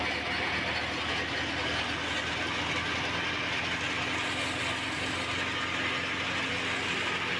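Wheat thresher running under load, powered through the PTO by a Fiat 480 diesel tractor: a loud, steady mechanical noise of the threshing drum and fan with the low, even hum of the engine beneath it.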